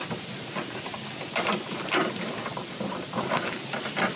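Mostly near silence, with faint knocks and light rustling as a ferret rummages through a shelf of stored toys: two sharper clicks about a second and a half and two seconds in, then light scattered tapping in the second half.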